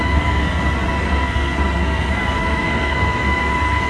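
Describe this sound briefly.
UH-60 Black Hawk helicopter heard from inside the cabin: a steady high turbine whine over a deep rotor and engine rumble.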